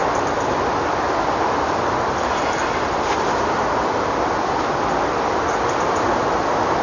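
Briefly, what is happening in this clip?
Steady outdoor lakeside ambience: an even rustling hiss with no change in level, with a few faint light ticks.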